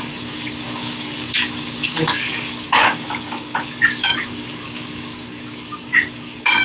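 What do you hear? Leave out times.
A metal frying pan and cooking utensils clattering and knocking on a gas stovetop.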